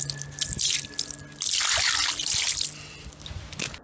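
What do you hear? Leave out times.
Water poured from a bowl splashing onto a water-repellent-coated canvas sneaker and running off onto asphalt, in two bursts of splashing with drips between.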